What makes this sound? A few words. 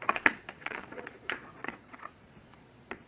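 laptop case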